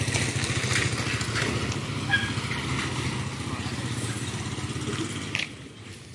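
A motorcycle engine idling with a steady, fast low pulse, fading away about five seconds in.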